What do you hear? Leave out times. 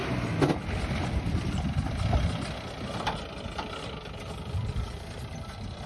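Mahindra Bolero SUV's diesel engine running as the vehicle drives past over rough, stony ground, with a few knocks. The sound grows louder as it passes close and fades as it drives away.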